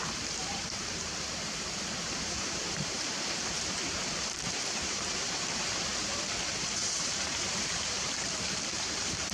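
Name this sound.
ambient noise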